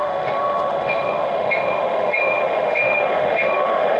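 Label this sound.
model train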